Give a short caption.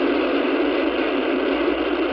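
Icom IC-705 transceiver's speaker in FM receive, tuned to the SO-50 amateur satellite's 70 cm downlink: a loud, steady hiss of a weak satellite signal.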